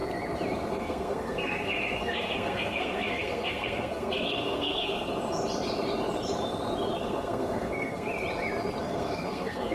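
Several songbirds singing, with a quick run of repeated notes in the middle and some high notes falling in pitch, over a steady background noise.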